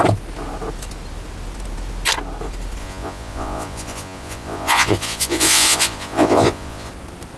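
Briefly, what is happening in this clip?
Metal hand tools and small engine parts clinking and clattering as they are handled and set down on a workbench: scattered sharp taps and clicks.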